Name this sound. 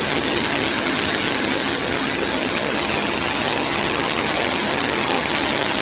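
waterfall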